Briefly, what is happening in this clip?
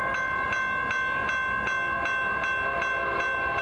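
BNSF locomotive air horn sounding as the train approaches a grade crossing at speed.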